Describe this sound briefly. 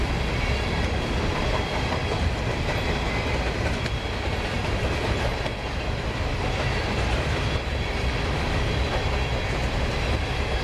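Norfolk Southern freight train's covered hopper cars rolling past close by, steel wheels clattering over the rails with a steady, unbroken rumble.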